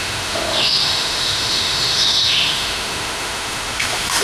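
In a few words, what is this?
birds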